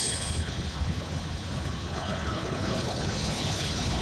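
Steady city traffic noise, a low, even hum of passing vehicles, loudest at the start. A brief thin tone sounds for about a second, two to three seconds in.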